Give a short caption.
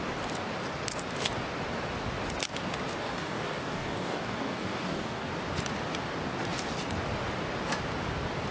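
Campfire of dry conifer sprigs and twigs burning: a steady hiss of flames with sharp crackles and pops scattered through it.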